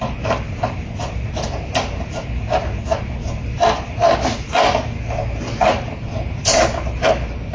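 A run of small clicks and taps from hands handling and fitting a heavy cable inside a metal electrical enclosure, with a few louder knocks about halfway through.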